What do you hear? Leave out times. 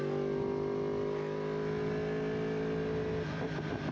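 Sport motorcycle's engine running at highway speed, heard from the rider's position.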